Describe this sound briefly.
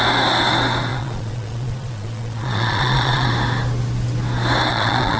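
A dancer breathing audibly in several long, drawn breaths.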